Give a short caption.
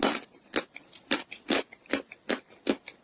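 Chunks of chalk bitten and chewed close to the microphone: sharp, crisp crunches coming in irregular clusters with short pauses between bites.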